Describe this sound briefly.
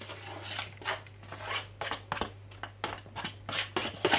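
A spatula scraping and tapping against a plate and a mixing bowl as flour and spices are scraped off the plate into the bowl: a run of short, irregular scrapes and knocks, over a steady low hum.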